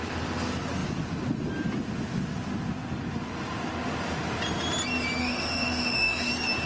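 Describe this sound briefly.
Caterpillar crawler bulldozer's diesel engine running steadily under work.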